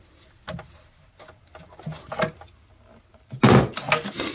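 Light clicks and knocks of hand tools and engine parts being handled under a truck's hood, with a louder clatter about three and a half seconds in.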